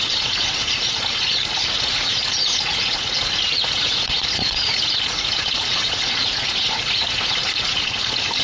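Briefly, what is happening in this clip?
Water spilling steadily over a small stone garden waterfall, under a busy chorus of small birds chirping throughout.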